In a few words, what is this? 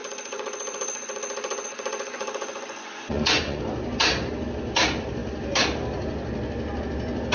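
workshop tools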